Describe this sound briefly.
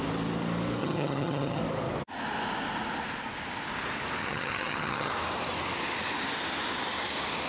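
Road traffic on wet asphalt: steady tyre hiss as trolleybuses and cars drive past one after another.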